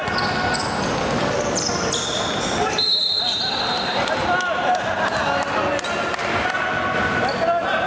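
Basketball bouncing on a hardwood gym floor amid players' voices. About two and a half seconds in, a referee's whistle gives a loud blast lasting about a second to stop play for a foul.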